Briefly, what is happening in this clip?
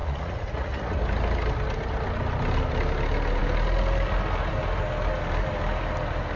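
Belarus 825M tractor's diesel engine running steadily as it pulls a loaded cassava trailer, with a few sharp knocks now and then.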